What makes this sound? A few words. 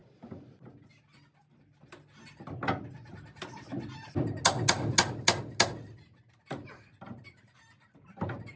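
hammer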